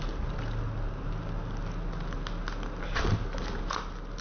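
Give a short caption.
A kitchen knife cutting and scraping at tape-wrapped plastic packaging, with scattered crinkles and clicks at irregular moments over a steady low hum.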